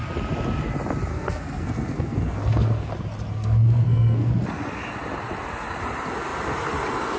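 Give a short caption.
4x4 trucks crawling over a rocky trail: a low, steady engine drone, with scattered clicks and knocks of loose rock under the tyres and wind rushing over the microphone.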